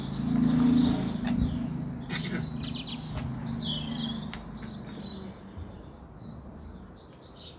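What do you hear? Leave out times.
Garden birds singing, with many short chirps and trills throughout.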